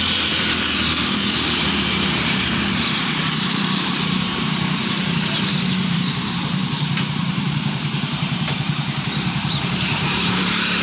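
A motorcycle engine running steadily, with the hiss of a backpack sprayer misting sanitizer over a motorcycle; the hiss swells near the start and again near the end.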